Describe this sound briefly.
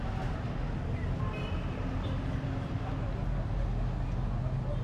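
Street traffic at a busy intersection: a steady low rumble of passing vehicles.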